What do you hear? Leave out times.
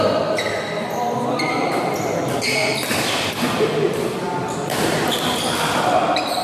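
Badminton rally: rackets hitting the shuttlecock with repeated sharp smacks at an irregular pace, echoing in a large indoor hall.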